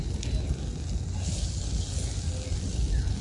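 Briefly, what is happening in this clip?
Semolina-and-egg pitha frying in hot oil in a kadai, sizzling steadily, with a few faint crackles.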